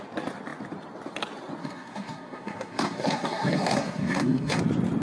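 Skateboard on a halfpipe: a few light clicks, then a sharp clack about two and a half seconds in as the board drops onto the ramp, followed by the wheels rolling with a steady rumble and several more clacks.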